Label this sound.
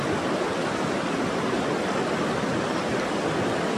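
river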